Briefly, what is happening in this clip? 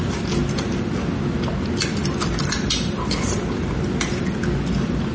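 A metal spoon scraping and clicking inside a braised beef marrow bone as the marrow is dug out, with many short sharp clicks, plus wet mouth sounds of eating, over a steady low background hum.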